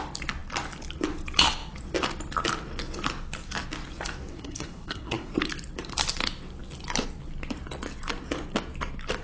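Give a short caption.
Close-miked biting and chewing of chocolate-shelled Magnum ice cream bars.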